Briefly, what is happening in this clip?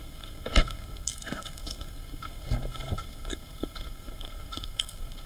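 Close-miked chewing and mouth sounds of someone eating, starting on a boiled egg, with many small wet clicks.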